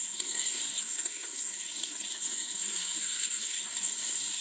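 Kitchen tap running in a steady spray into a stainless steel sink while a knife blade is rinsed under the stream.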